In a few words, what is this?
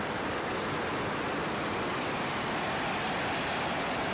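firecrackers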